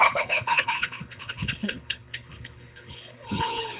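A toddler laughing hard in rapid bursts that trail off over the first two seconds, followed near the end by a short, high-pitched squeal of laughter.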